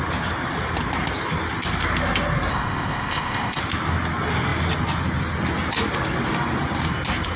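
A knife blade slicing into a small citrus scion, making several short, sharp clicks a second or two apart as the end is shaved from both sides into a wedge for a cleft graft.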